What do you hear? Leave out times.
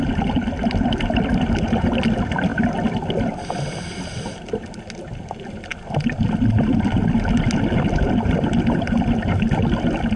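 Scuba diver's regulator breathing, heard underwater.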